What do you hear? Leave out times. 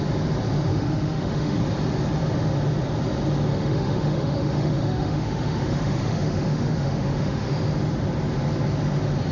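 Loud, steady drone of airflow inside a sailplane cockpit in flight, with a constant low hum.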